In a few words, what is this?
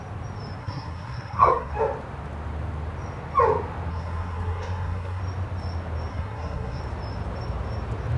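dog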